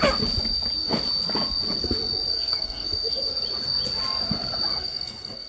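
An insect droning at one steady high pitch, with scattered clicks and knocks; it fades out near the end.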